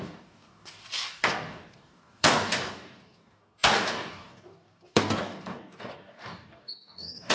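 Sledgehammer striking the steel corner of a pickup bed by the tailgate hinge, five heavy metallic blows about a second or more apart, each ringing briefly. The blows bend the rear-ended bed corner back so the tailgate lines up with its latch.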